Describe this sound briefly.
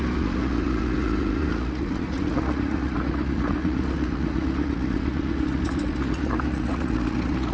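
Motorcycle engine slowing down.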